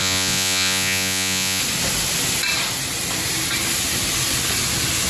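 Pork spare ribs and chestnuts stir-frying in a wok with a steady sizzle, stirred with a spatula that clicks against the pan a few times; the loudest click comes nearly two and a half seconds in.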